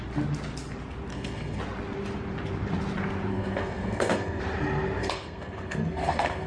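Footsteps on a floor strewn with rubble and broken tile, with scattered small crunches and three sharper cracks in the second half, over a low steady drone.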